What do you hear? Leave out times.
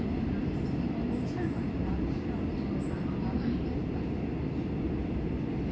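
Steady running noise inside a Woojin-built Korail Line 3 subway car (trainset 395) moving at a constant speed: a continuous low rumble of wheels on rail and running gear, with no rise or fall in pitch.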